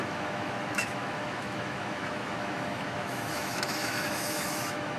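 Steady fan noise of a laminar flow cabinet, with two light clicks about a quarter second and half a second in. From about two and a half seconds in, a petri dish is slid across the stainless-steel bench with a brief scraping hiss.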